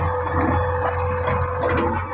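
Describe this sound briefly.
JCB backhoe loader running with a steady engine hum and whine while its backhoe bucket scrapes and knocks against stones and soil.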